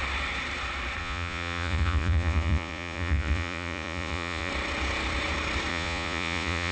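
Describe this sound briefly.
Go-kart engine running under load, its pitch rising and falling as the throttle is opened and lifted through the corners.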